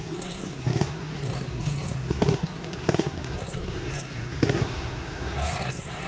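Vintage trial motorcycle engine running as the bike climbs, revved in short repeated bursts of throttle over a steady low run.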